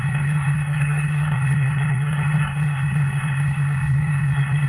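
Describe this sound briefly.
Kawasaki W800's air-cooled parallel-twin engine running steadily at an unchanging pitch under light throttle, heard close up from the bike itself.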